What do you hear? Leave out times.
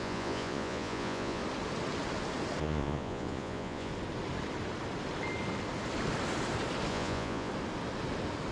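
Surf washing over a shallow rock reef: a steady rush of breaking and draining waves, with some wind buffeting the microphone.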